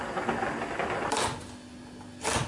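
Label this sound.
knife chopping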